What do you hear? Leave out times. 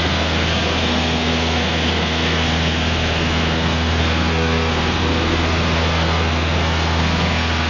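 Cessna 172's piston engine and propeller droning steadily, heard from inside the cockpit, with an even hiss over the deep hum.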